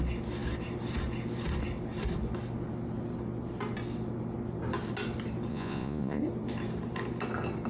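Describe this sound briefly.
Chef's knife slicing a zucchini on a wooden cutting board.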